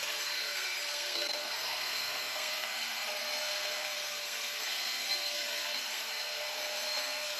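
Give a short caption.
Upright carpet cleaner running steadily with a constant whine over its rushing suction, as it is pushed back and forth over a rug.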